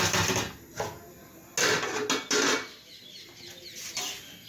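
Steel kitchen pots, lids and utensils clattering and clanking at the stove: a rattle at the start, a sharp loud clank just under two seconds in, another clank soon after, and a few softer knocks.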